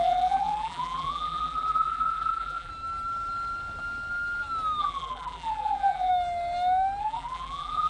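A siren holding a high tone that twice sweeps down and climbs back up, about six seconds apart, over a steady low rumble.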